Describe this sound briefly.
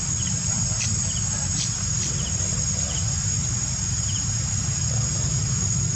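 Steady high-pitched insect drone, such as cicadas or crickets, over a low rumble.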